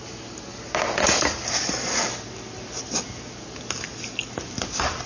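A clatter of knocks as a metal cupcake pan is set down on the counter close to the microphone, followed by a few lighter taps and clicks as the cupcakes in it are handled.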